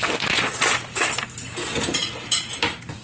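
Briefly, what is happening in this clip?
Handling noise: scattered light clicks, knocks and rustles as a paper book is picked up and held close to the recording device.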